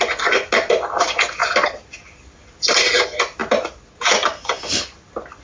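Irregular clatter and rustling from kitchen handling, heard over a video call through a laptop speaker, chopped into short bursts with dead silence between them.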